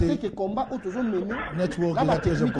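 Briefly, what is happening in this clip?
Speech only: a man talking continuously, his voice rising and falling widely in pitch.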